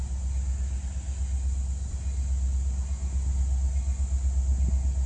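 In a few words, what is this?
freight train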